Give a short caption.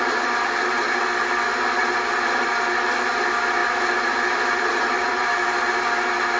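Home-movie film projector running: a steady mechanical whir of motor and fan with several held tones.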